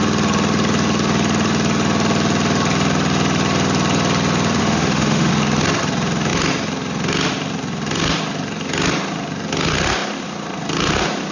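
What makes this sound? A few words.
go-kart engine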